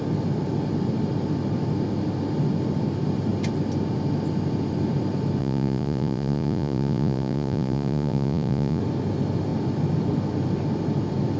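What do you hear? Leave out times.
Turboprop airliner's engine and propeller heard from inside the cabin during the climb after take-off.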